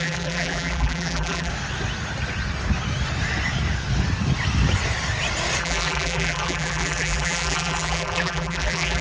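Electric RC buggies racing on a clay off-road track, heard at a distance as light scattered clatter and tyre noise over a steady low rumble.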